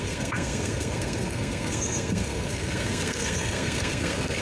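Steady hiss of light rain on a corrugated sheet roof. There is a sharp clank about half a second in and a few fainter knocks later as a shovel and a loaded wheelbarrow of soil are handled.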